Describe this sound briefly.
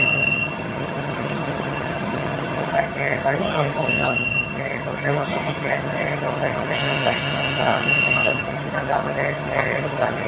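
Cab of a stopped HU300 light-rail tram.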